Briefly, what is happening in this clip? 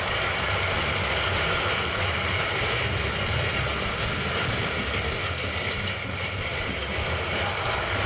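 Battery-powered motorised toy engines running on plastic track: a steady whir of small electric motors with the rattle of wheels and wagons over the track joints.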